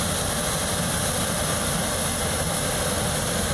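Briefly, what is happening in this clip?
CLAAS Lexion 580 combine harvester running under load while it cuts corn with an 8-row Geringhoff Rota Disc header: a steady drone of engine and threshing machinery with a high hiss on top. It grows gradually louder as the combine comes closer.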